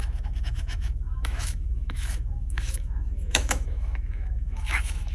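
A metal scratching tool scraping the coating off a scratch-off lottery ticket in short, irregular strokes, over a low steady hum.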